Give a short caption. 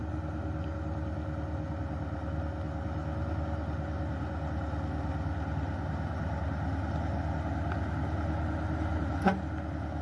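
Diesel engine of a heavily loaded Mitsubishi Fuso Super Great truck running steadily at low speed, growing louder as the truck draws near and passes close.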